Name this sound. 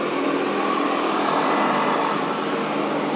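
vehicle engine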